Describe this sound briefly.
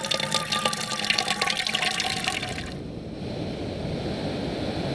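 Tap water splashing into a small metal cooking pot in a stainless steel sink as it fills.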